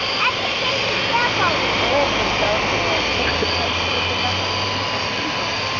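A person laughing, with a few short vocal sounds, over a steady whirring noise; a low hum swells up through the middle and fades.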